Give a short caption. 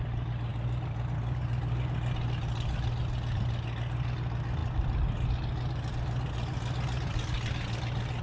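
Steady low engine drone with an even wash of outdoor noise over it, holding level throughout.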